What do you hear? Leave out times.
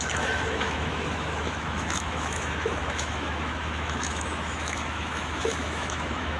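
Steady seafront harbour ambience: a continuous low rumble of road traffic along the promenade.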